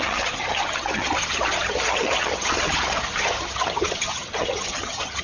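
Shallow pond water splashing and sloshing as people wade and drag a mesh net bag loaded with fish through it, with many short splashes and a sharper one at the start.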